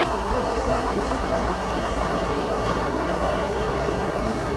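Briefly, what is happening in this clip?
A CSX diesel-electric freight locomotive and the first cars behind it rolling slowly past at a few miles per hour, a steady rumble of engine and wheels on rail.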